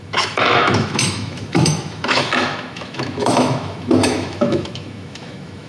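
A series of about seven knocks and clatters of hard objects being handled at the chamber table, close to the desk microphones, with a short ring after each; the room goes back to quiet room tone near the end.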